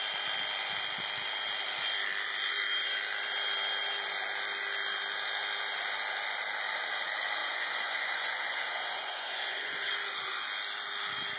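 Electric sheep-shearing handpiece running steadily with a high motor whine as it cuts through the fleece.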